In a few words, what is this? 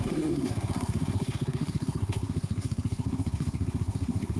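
engine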